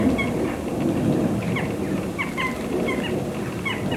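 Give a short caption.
About a dozen short, high bird chirps at irregular intervals, over a faint splashing of water as starlings bathe in a stone bird bath.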